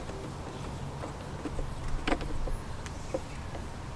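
Phillips screwdriver turning a screw into a motorcycle's plastic fairing panel: a few faint scattered clicks over a steady low background hum.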